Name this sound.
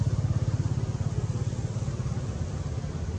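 engine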